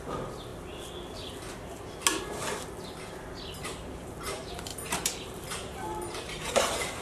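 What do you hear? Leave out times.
Spatula scraping and tapping against the sides of a metal pot as cooked rice is gently turned over and mixed. The scrapes and taps come irregularly.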